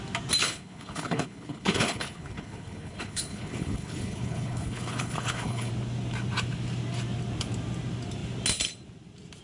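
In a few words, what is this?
utensils and shells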